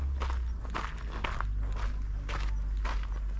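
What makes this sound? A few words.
footsteps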